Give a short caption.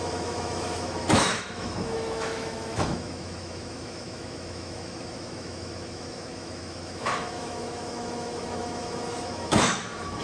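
Metalworking machinery handling steel bar, running with a steady hum and going through a repeating cycle of metal clanks and bangs.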